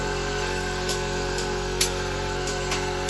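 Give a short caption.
Ratchet strap being cranked to hoist an engine.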